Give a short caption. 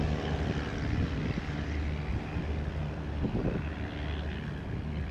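Piper PA-28's single piston engine and propeller at full takeoff power, a steady drone that grows louder as the plane rolls past.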